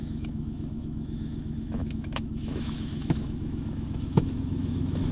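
Low steady hum of the Ford F-150's 5.0 L V8 idling, heard inside the crew cab. Three sharp clicks come in the middle and near the end, the last the loudest.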